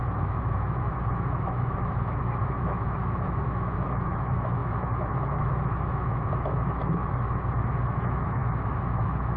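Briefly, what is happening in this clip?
Steady hiss and hum from a nest-box camera microphone.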